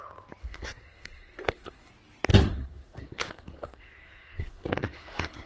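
A series of irregular knocks and thumps, the loudest about two seconds in.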